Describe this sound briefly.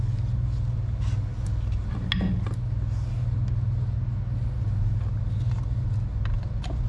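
A steady low machine rumble throughout, with scattered metal clicks and scrapes as a prying tool works at the flange of an old boat shaft stuffing box to break it loose.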